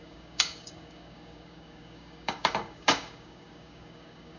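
A metal spoon clinking against ceramic dishes while diced tomatoes are spooned into a bowl: one clink about half a second in, then four quick clinks in a row a little past the middle.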